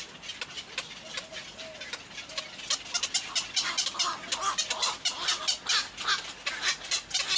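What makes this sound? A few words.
egret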